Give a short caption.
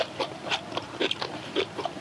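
People chewing kimchi and rice with their mouths open.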